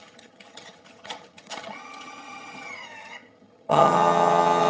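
Plastic bag rustling and clicking as it is fed into a FoodSaver vacuum sealer. A short motor whir then drops in pitch and stops. After a brief pause the sealer's vacuum pump runs loud and steady, sucking the air out of the bag, and cuts off suddenly near the end.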